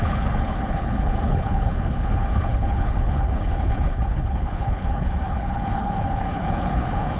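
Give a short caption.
Wind rushing over the microphone and a 2022 Kawasaki ZX-10R's inline-four engine running at a steady high road speed. A steady tone holds its pitch over the roar.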